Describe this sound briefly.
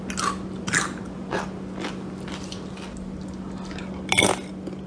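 Crisp crunching of baked dried-tofu chips being bitten and chewed: about a dozen short, irregular crunches.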